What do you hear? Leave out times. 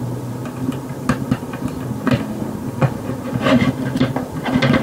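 Plastic K'NEX rods and connectors clicking and clattering as they are handled and snapped together.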